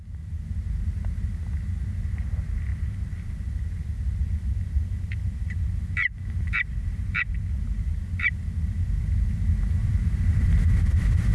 A storm designated "Freya" swept through the Midlands in 2019 battering the small pond where this frog lived on the edge of Barnards Green. Recorded with one piezo hydrophone and a MixPre 3.
West Midlands, England, United Kingdom, 7 March 2019